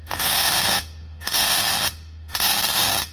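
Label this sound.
welder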